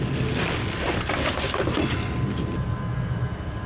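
Plastic air-pillow packing and cardboard box rustling as a CB radio is handled inside the box, with a sharp click about two seconds in; the rustling stops near the end, leaving a steady low background rumble.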